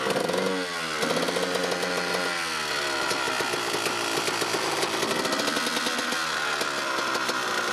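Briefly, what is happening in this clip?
Dirt bike engine being revved over and over while standing still.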